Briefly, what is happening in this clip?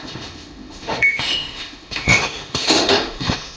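A handful of sharp knocks and clicks in a small room, spaced irregularly.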